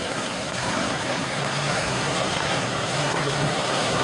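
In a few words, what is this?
car engine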